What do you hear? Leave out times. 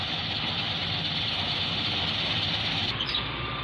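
Wheat-cutting machine running with a steady engine drone.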